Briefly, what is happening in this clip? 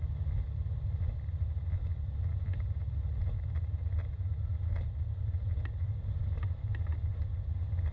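Czech SportCruiser light aircraft's Rotax 912 engine and propeller running at low power on the ground, heard from inside the cockpit as a steady low drone, with scattered light clicks and rattles.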